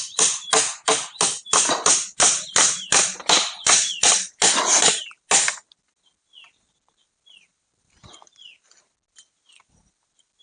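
A hammer driving a nail into wood: about nineteen quick, even strikes, roughly three a second, stopping after about five and a half seconds. Faint short chirps follow.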